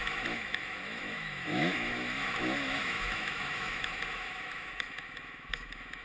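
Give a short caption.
Honda CRF four-stroke single-cylinder motocross bike being ridden hard, its engine revving up and falling back again and again through the gears.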